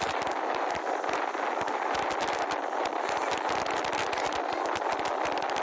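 Loud, steady rushing noise from a seated zipline ride at speed, shot through with dense, irregular crackling clicks.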